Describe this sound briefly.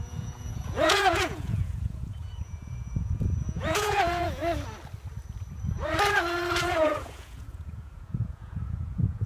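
Electric motor of a mini eco RC racing boat whining.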